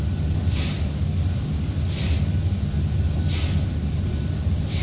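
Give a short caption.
A paddle steamer's steam engine running at a slow, even pace.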